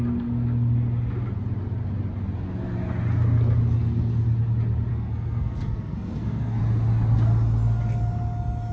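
Hyundai electric pallet truck running as it is driven by its tiller: a low motor hum that swells twice, with a thin steady higher tone coming in near the end.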